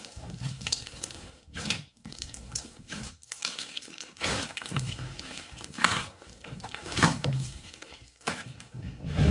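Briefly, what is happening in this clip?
Hands squishing and kneading a large mass of old slime mixed with floam foam beads: sticky squelches and crunchy crackling in irregular bursts, with brief pauses between handfuls.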